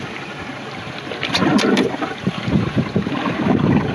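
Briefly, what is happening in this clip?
Wind buffeting the microphone and small waves slapping a skiff's hull, with low, indistinct voices now and then.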